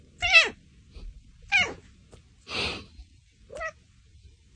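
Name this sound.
cat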